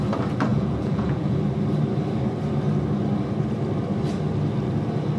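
Steady low rumble of the kitchen, with a few light scrapes of a wooden spatula stirring meat in a karahi.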